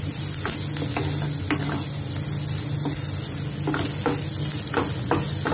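Sliced onions and green chillies sizzling as they fry in hot oil in a non-stick pan. A wooden spatula stirs them, scraping and tapping against the pan several times.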